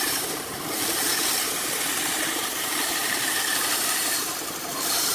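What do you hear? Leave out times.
Wood lathe turning a workpiece while a cutting tool shaves the spinning wood: a steady, hissing scrape of cutting, broken by several brief pauses as the tool lifts off.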